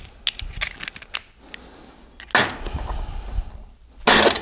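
Screwdriver clicking and knocking against a metal pump seal plate while pushing the old mechanical seal's stationary face out of its bore from the back side. There are a few light clicks, then two loud sharp knocks about two and a half seconds in and near the end, each with a brief ring.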